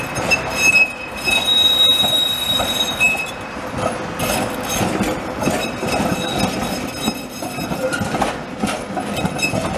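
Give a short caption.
Düwag TW6000 articulated tram running on street track, the wheels rumbling over the rails with short high-pitched wheel squeals several times as it takes curves.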